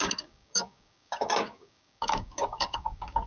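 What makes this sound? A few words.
cordless drill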